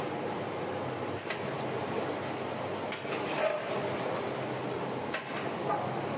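Metal ladle stirring mutton curry in a large aluminium pot, knocking and scraping against the pot in a few sharp clanks over a steady background hiss.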